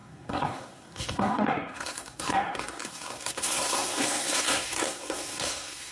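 Clear plastic shrink wrap being torn and peeled off a stretched canvas, crinkling and crackling unevenly, with the sharpest crackles about one and a half seconds in.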